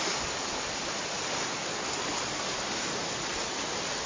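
Sea waves washing against the shore rocks and the wrecked hull: a steady hiss of water.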